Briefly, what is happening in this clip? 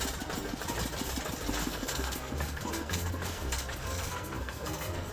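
Single-cylinder diesel engine of a Quick two-wheel hand tractor running, a fast, even chug.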